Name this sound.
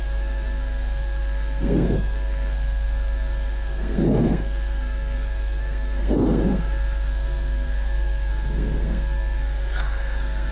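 mains hum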